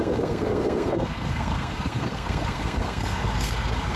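Low, steady rumble of an idling boat engine, with a few short, sharp clicks near the end.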